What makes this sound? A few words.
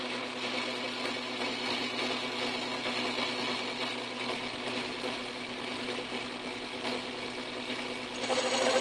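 lathe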